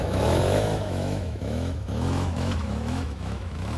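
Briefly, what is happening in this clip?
ATV engines revving hard, their pitch climbing and dropping with the throttle.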